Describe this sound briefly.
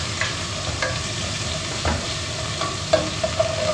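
Sliced tomatoes, onion, garlic and ginger sizzling in oil in a metal pot. A plastic spoon stirs them and knocks against the pot now and then.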